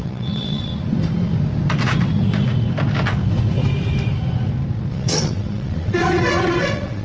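Clicks and knocks from hand tools on a split AC indoor unit's pipe connections, the sharpest about five seconds in, over a steady low hum. A vehicle horn sounds briefly about six seconds in.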